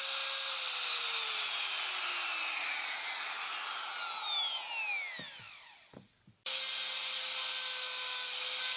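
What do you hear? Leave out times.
Electric trim router running with a steady high whine while cutting a groove in a wooden block.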